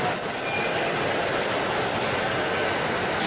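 Gas-fired glory hole and furnace burners of a glassblowing studio running with a steady, even roar.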